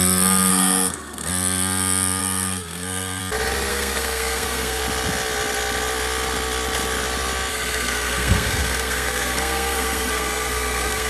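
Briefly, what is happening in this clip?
A 49cc two-stroke mini dirt bike engine running and revving.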